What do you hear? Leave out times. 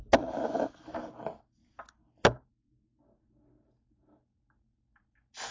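Handling noises.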